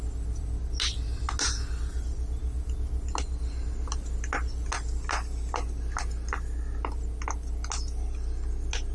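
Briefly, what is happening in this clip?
Silicone pop-it fidget toy's bubbles being pressed in by fingers, each giving a sharp pop.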